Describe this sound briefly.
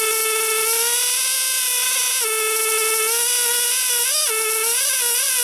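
Hand-held pen-style engraving tool running with a steady high whine; its pitch dips and wavers in groups as the bit is pressed into aluminium to engrave lettering.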